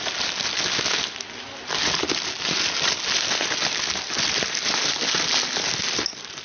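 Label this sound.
bubble wrap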